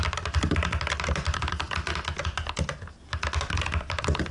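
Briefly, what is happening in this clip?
Typing on a Corsair K65 Plus Wireless mechanical keyboard with linear Corsair Red switches.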